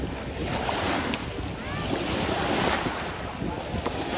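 Shallow sea water washing and sloshing, with wind rumbling on the microphone.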